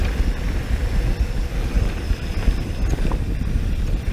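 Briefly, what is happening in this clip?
Wind buffeting an action camera's microphone as a mountain bike rolls fast down a gravel fire road. There is a steady low rumble, with tyre noise and a few sharp clicks from the bike rattling.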